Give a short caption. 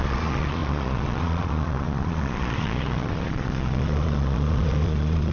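Motor scooter engine running in city traffic.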